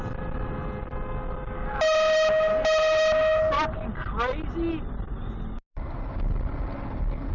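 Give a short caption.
Car horn sounding over dashcam road rumble.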